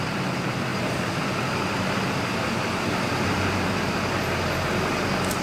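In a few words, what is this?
diesel engine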